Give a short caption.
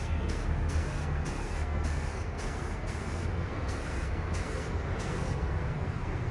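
A gravity-feed compressed-air spray gun spraying 2K primer in many short bursts of hiss as the trigger is pulled and released pass after pass, over a steady low rumble.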